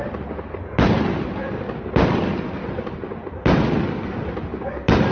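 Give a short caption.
Aerial fireworks bursting in a steady series.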